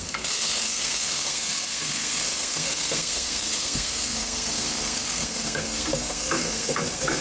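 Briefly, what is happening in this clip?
Garlic and onion sizzling in pan drippings in a stainless steel pan, a steady hiss, with a wooden spatula scraping against the pan bottom again and again as it stirs.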